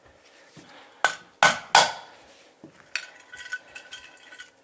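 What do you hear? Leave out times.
Hammer striking a screwdriver held against a metal electrical box to punch out a knockout for a cable connector.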